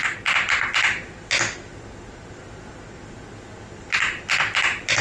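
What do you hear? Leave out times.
Typing on a computer keyboard.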